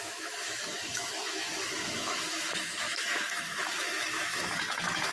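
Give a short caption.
Bird gum boiling in a tin can over an open wood fire.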